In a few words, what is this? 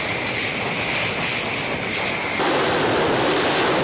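jet engine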